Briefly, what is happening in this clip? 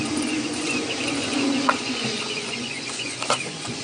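Scattered clinks and knocks of hand tools and metal gearbox parts being handled on a workbench.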